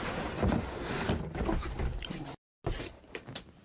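A printed cardboard sleeve being slid off a cardboard box: a steady scraping rush with two knocks about a second in. It cuts out briefly past the middle, followed by lighter handling knocks on the box.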